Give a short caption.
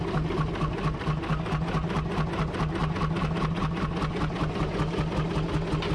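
A 1933 Marshall S Type's 4.9-litre single-cylinder diesel engine idling steadily, each firing stroke heard as an even, regular beat.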